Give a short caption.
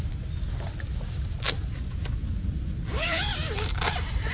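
Door zipper of a 3F UL Gear Lanshan 1 Pro tent being pulled open in two strokes, a buzzing rasp whose pitch rises and falls with the speed of the pull.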